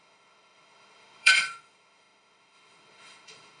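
A single bright clink of ceramic dishware about one and a half seconds in, ringing briefly as it dies away, with a few faint clicks near the end.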